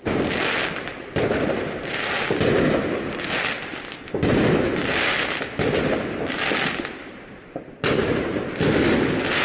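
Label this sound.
firecracker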